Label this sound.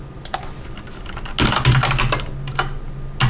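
keyboard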